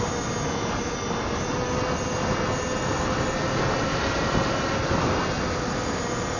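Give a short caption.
HobbyZone Delta Ray RC plane's electric motor and pusher propeller running in flight, recorded from the plane's own onboard camera: a steady drone with a high whine, its pitch wavering a little, over wind rushing past the airframe.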